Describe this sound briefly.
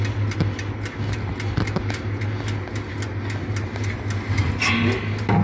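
Kitchen cooking sounds: a steady low hum.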